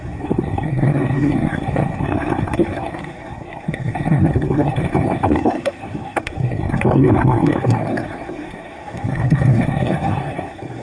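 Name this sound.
scuba bubbles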